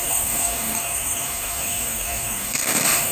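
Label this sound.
TIG welder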